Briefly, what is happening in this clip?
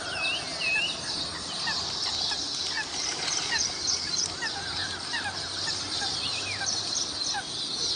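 A flock of coots calling at once.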